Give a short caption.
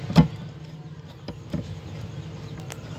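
Hand-tool work on metal fittings.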